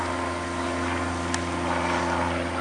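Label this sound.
model boat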